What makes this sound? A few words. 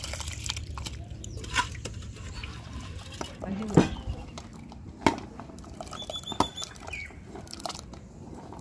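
water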